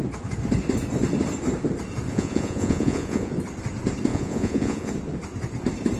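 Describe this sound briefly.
Electric commuter train running along the rails, wheels clattering over rail joints in a steady clickety-clack rumble.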